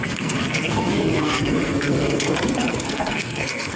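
A bird cooing, one low, drawn-out call through the middle, with small ticks scattered around it.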